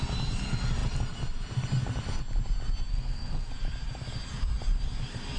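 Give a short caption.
Nextant 400XT business jet's twin Williams FJ44 turbofans at taxi power, a steady high turbine whine. Heavy wind buffets the microphone with a gusty low rumble underneath.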